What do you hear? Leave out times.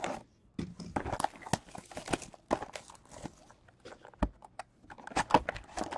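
Trading-card pack wrappers being torn open and crinkled, with cards handled, in irregular bursts of crackling separated by short pauses.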